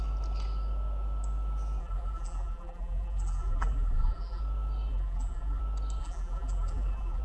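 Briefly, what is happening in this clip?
Computer mouse clicking now and then.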